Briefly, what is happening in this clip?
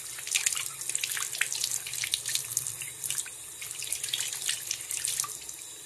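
Bathroom sink tap running, its stream splashing over a toy monster truck held underneath to rinse off its mud coating and running into the basin.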